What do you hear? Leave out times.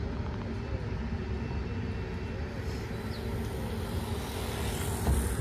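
Steady low rumble of distant road traffic.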